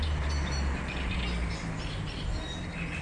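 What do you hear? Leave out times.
Outdoor ambience: small birds chirping faintly over a steady low hum.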